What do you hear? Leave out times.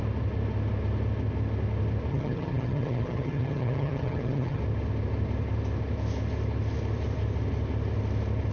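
Cummins ISL9 diesel engine of a NABI city bus heard from inside the cabin, running steadily as a deep drone.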